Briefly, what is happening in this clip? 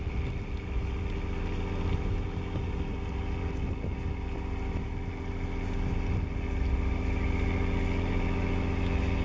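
Cruise ship Canadian Empress's engine running steadily under way: a constant low drone with a stack of steady hum tones.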